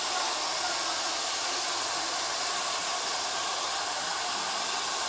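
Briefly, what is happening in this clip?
Handheld hair dryer blowing steadily, aimed at wet hair being blow-dried.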